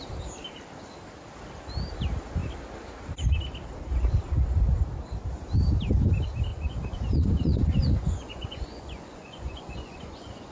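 Wild birds calling in the bush: short downward-sliding whistles and quick clusters of chirps. Intermittent low rumbling noises come and go, loudest around the middle.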